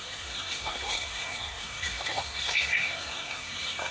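Birds chirping now and then in short, scattered calls, faint, over a low rumble.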